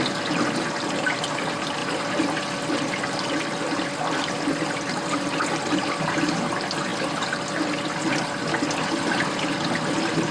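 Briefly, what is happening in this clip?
Water in an aquarium sump, running and trickling steadily with scattered small drops, over a faint steady hum.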